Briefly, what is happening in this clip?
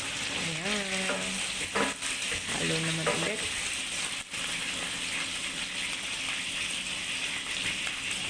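Steady sizzle of frying in hot oil as squash cubes are stirred with a wooden spoon among sautéed onion and garlic in a stainless steel pot.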